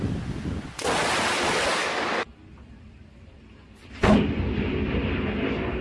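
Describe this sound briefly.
Thunderstorm sounds cut together from several clips.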